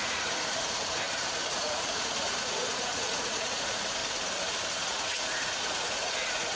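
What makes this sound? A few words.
van engine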